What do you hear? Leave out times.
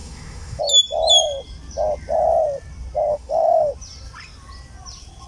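Spotted doves cooing.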